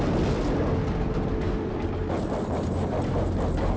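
Heavy truck engine running with a steady low rumble under noisy road sound; the sound changes abruptly about two seconds in.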